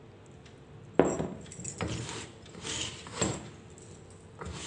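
Hands rubbing and squeezing crumbly semolina dough in a stainless steel bowl: a series of gritty scraping strokes starting about a second in, with light metallic clinks against the bowl.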